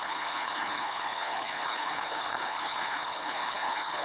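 Steady shortwave static hissing from a Tecsun R9700DX analog portable radio's speaker while it is tuned across the bottom of its first shortwave band, around 3.7 MHz, on its whip antenna.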